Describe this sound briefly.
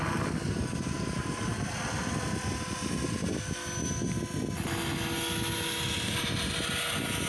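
Align T-Rex 500 electric RC helicopter running with a steady motor and rotor whine while it sits on the ground, mixed with a loud, uneven rushing noise.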